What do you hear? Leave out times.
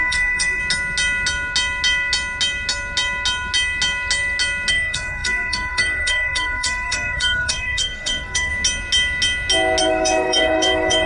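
A RACO mechanical crossing bell starts ringing at once as the crossing activates, struck in a steady, rapid rhythm.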